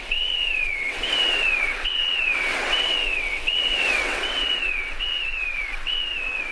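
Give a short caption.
Foley sea surf made by two clothes brushes swept over a cushion, a steady rushing wash, with whistled seagull calls on top.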